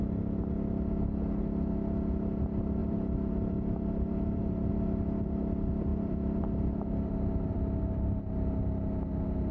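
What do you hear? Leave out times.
2021 Honda Africa Twin 1100 DCT's 1084 cc parallel-twin engine running steadily at highway speed over a low rumble.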